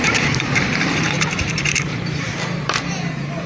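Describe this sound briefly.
A few sharp metallic clicks and taps of a socket wrench working the cylinder-head nuts, over a steady low hum in the background.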